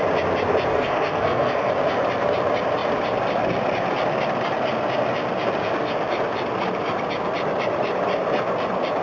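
S gauge model of a NYC 4-8-2 Mohawk steam locomotive, custom-built from an American Flyer Hudson, running on its track pulling a freight train. Its motor and gears give a steady whirring grind, and the wheels rolling over the rails add a fast, regular ticking.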